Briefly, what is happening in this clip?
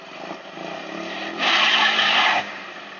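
Fiat Panda Cross running at low speed as it crawls over dirt mounds on four-wheel drive.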